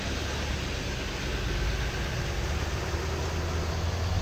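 Car on the move: a steady low rumble of engine and road noise, getting a little louder about two seconds in.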